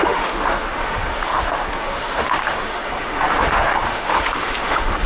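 Scattered, irregular knocks, taps and rustles of handling aboard a fishing kayak.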